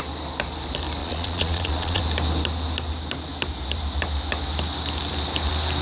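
Steady high-pitched chorus of insects trilling, with a scatter of small sharp clicks at irregular intervals, several a second, over a low steady rumble.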